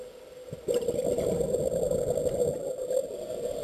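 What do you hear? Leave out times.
Muffled underwater sound through a camera housing.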